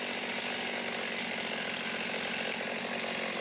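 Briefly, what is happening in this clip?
Husqvarna 50 two-stroke chainsaw idling steadily.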